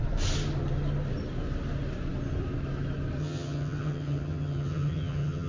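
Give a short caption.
Heavy city bus running in traffic.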